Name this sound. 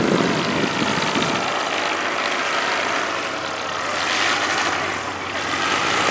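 paramotor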